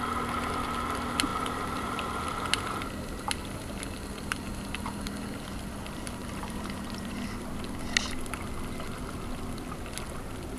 Underwater Kakan, Croatia - (791 HY) Cthulhu at Kakan
Underwater recording (3m deep) where distant engines and mechanical friction sound like the famous creature from Lovecraft's Universum.
Recorded with Cold Gold Hydrophone on Tascam DR 100 MK3.